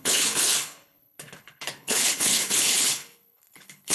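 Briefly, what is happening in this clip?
Impact wrench running the wheel bolts in.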